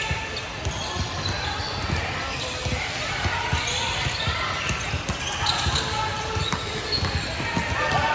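A basketball bouncing on a hardwood gym floor, with frequent short thuds throughout, under the chatter of voices echoing in a large gym.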